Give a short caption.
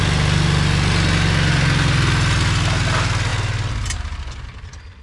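Small utility vehicle's engine running steadily.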